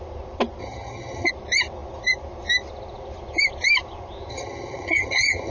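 Peregrine falcon giving a series of short, arched call notes, some in quick pairs, with one sharp click about half a second in, over a steady low hum.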